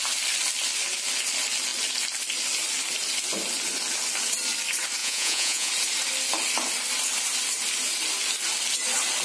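Finely chopped onion sizzling in hot mustard oil in a kadhai, a steady frying hiss, with a few light metallic clicks of a spoon stirring.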